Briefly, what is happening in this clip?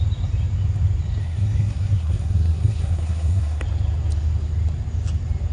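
A steady low rumble.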